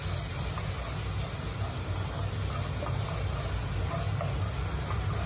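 Garlic, chilies and curry leaves sizzling in melted butter in a wok while a spatula stirs them, scraping the pan with a few light taps, the clearest near the end, over a steady low rumble.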